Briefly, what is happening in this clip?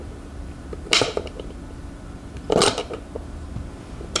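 Key and small brass padlock on a wooden box's metal hasp being worked: a string of sharp metallic clicks and rattles.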